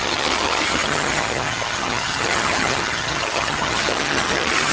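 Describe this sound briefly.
Small lake waves lapping and washing over and over onto a pebble shore, with wind rumbling on the microphone.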